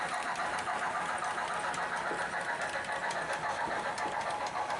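HO-scale model freight train running past on the layout track, making a fast, even clicking rhythm that slowly fades as it moves away.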